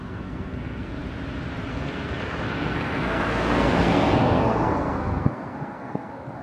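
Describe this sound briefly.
A vehicle passing by.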